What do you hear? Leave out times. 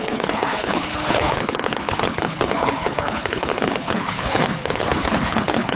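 A dense barrage of aerial fireworks shells bursting together: a continuous stream of overlapping bangs and crackles with no pause.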